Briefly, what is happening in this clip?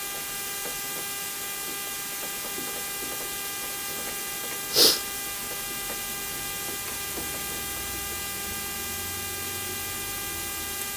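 Steady electrical mains hum with faint handling noise as small screws are driven by hand into a wooden spinning-wheel treadle.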